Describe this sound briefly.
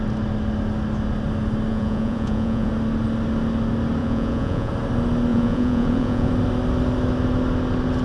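Cabin sound of a 1996 BMW E36 323i's straight-six, fitted with a stainless aftermarket exhaust, pulling hard at speed.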